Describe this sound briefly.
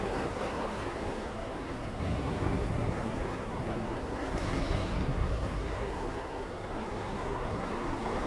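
Ocean surf breaking and washing over rocks.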